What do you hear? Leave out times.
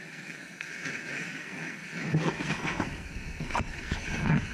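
Sea water lapping and splashing against shoreline rocks as a steady hiss.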